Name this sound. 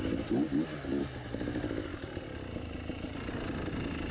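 motorcycle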